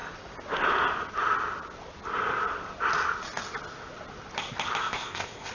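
Heavy breathing close to the microphone, a rhythm of short puffs. In the second half comes a run of sharp clicks and taps.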